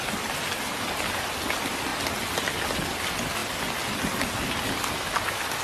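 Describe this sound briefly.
Steady heavy rain as a background ambience, an even hiss of falling rain.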